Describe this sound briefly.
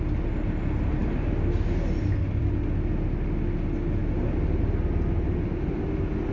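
Volvo B7TL double-decker bus under way, heard from inside: a low engine drone with a steady whine over it from the whiny ZF automatic gearbox and the 'hoover' noise.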